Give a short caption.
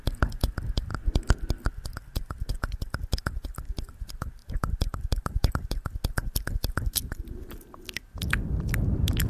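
Close-miked ASMR wet mouth sounds: rapid lip and tongue clicks and smacks right at the microphone.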